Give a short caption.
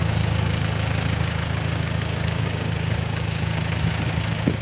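Small International garden tractor engine running steadily at a constant low hum.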